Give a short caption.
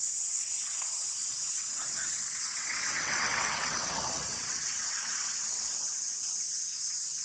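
Steady high-pitched chorus of insects, unbroken throughout. Irregular louder rushes of noise come and go over it.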